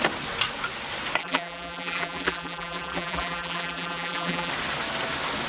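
A kitchen knife knocking on a plastic cutting board about half a dozen times, short sharp knocks as live squid is cut and gathered up, over a steady hiss.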